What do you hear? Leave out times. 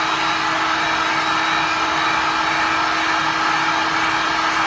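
Handheld heat gun running steadily: an even rush of blown air with a steady low hum underneath, its hot air aimed at wet pigmented resin to move and spread it.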